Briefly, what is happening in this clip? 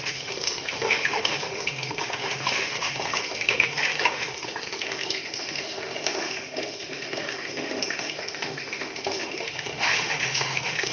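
Water running and pouring steadily into a fish tub or pond, with a low steady hum beneath.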